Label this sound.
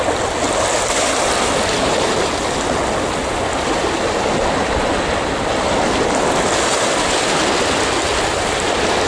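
ocean waves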